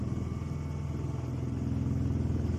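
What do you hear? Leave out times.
Straw baling machinery running.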